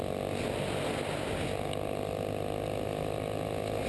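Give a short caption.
Minibike's small engine running steadily under way, its pitch drifting a little up and down.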